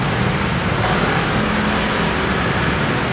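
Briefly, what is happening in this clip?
City road traffic: a steady low rumble of cars, buses and motorbikes crawling in congestion.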